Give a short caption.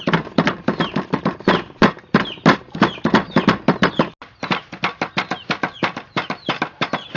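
Cleaver chopping fish on a thick round wooden chopping block: a fast, even run of knocks, with wooden pestle strokes in a mortar among them.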